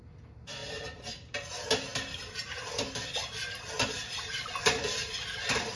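Metal ladle stirring soy milk as it heats in a stainless steel stockpot, swishing through the liquid and scraping and knocking against the pot about once a second; it starts a little under a second in.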